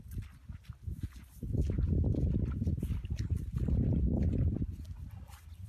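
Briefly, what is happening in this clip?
Wind buffeting the microphone in two long gusts, with rustling steps through dry rice stubble and grass.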